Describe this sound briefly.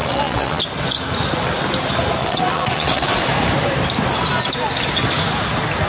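A basketball bouncing on a hardwood gym floor as it is dribbled up the court, with repeated short knocks, under indistinct voices of players and onlookers echoing in a large hall.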